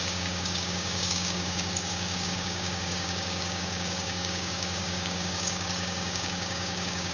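Chopped onions with curry leaves frying in oil in a non-stick kadai: a steady sizzle with scattered light crackles, over a low steady hum.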